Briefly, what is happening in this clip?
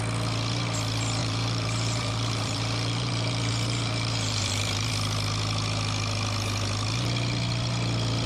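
Farmall Super A tractor's four-cylinder engine running steadily under load while it plows snow with a front blade.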